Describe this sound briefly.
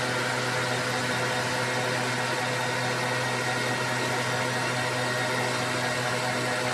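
Sawmill machinery running steadily, with a constant hum.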